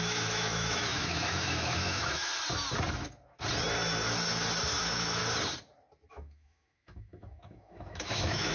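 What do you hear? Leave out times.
Cordless drill boring into a cabinet shelf, running in long bursts with four short stops between them.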